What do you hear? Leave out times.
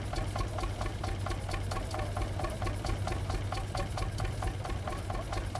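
1938 Kramer K18 tractor's single-cylinder diesel engine running steadily, a quick, even beat of firing strokes.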